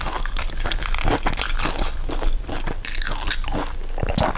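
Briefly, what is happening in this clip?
Close-miked biting and chewing of crisp, breadcrumb-coated fried buns, with dense, irregular crackling crunches of the crust.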